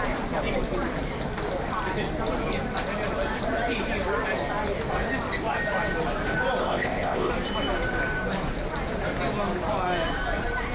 Zhongxiao Fuxing Station, In the process of moving escalator, Sony PCM D50 + Soundman OKM II